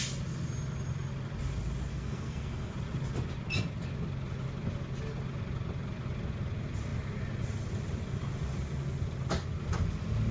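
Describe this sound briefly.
Dennis Dart SLF bus's diesel engine and Allison automatic gearbox under way, heard from inside the saloon.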